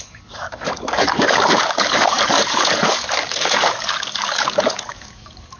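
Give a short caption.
Water splashing and sloshing in a plastic kiddie pool as a Boston terrier paws at it. The splashing comes in uneven bursts with short lulls.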